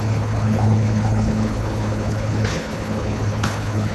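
A steady low hum, with a few short sharp clicks: a faint pair about a second in, then two louder ones about two-thirds through and just before the end.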